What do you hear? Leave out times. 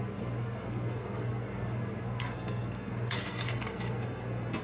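Steel ice-cream spatulas scraping and clinking against the steel cold plate of a rolled-ice-cream machine as they are picked up.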